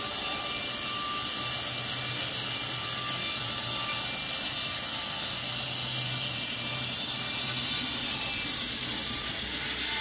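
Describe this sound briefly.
The band saw of an old sawmill, built in 1938, running and cutting lengthwise through a poplar log, a loud steady mechanical noise.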